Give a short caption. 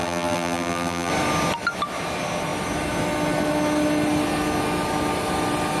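Variable-speed rotary screw air compressor, its electric motor driving the screw airend, running steadily: a continuous mechanical noise with several steady tones held over it, broken very briefly a few times.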